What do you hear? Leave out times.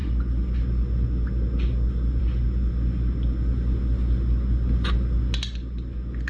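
Sauce bottles and a small glass bowl knocking and clinking on a kitchen countertop while mayonnaise and chili sauce are squeezed and shaken into the bowl, scattered sharp clicks with a few louder handling noises. A steady low hum runs underneath.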